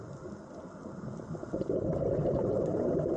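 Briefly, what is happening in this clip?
A scuba diver breathing through a regulator.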